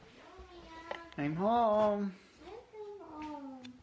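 A house cat meowing three times in long drawn-out calls, the middle one the loudest.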